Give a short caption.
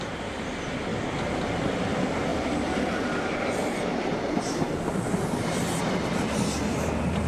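A Grand Central HST, diesel Class 43 power cars with Mark 3 coaches, passing slowly through a station platform.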